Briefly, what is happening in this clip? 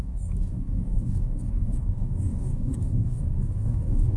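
Car engine and tyre road noise heard from inside the cabin, a steady low rumble while driving.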